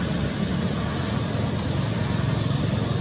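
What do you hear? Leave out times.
A vehicle engine running with a steady low rumble.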